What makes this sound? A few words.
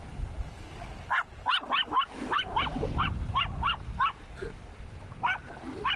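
dog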